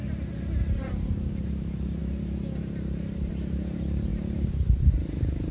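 Steady low hum of a distant motor over low rumbling, like wind on the microphone. The hum's pitch shifts a little near the end.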